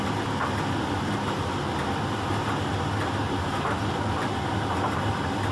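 Miele Professional PT 7186 XL commercial tumble dryer running in its heated drying stage: the drum motor and heating blower hum and rush steadily. Light knocks come now and then as the rags tumble in the drum.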